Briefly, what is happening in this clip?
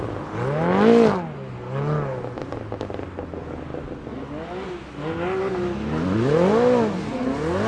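Ferrari 488 GTB's twin-turbo V8 through an Akrapovic exhaust, revving up and down over and over as the car drifts on a wet track.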